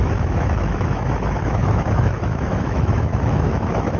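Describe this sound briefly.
Freefall wind blasting over a camera microphone: a steady, loud rush of air, heaviest in the low end.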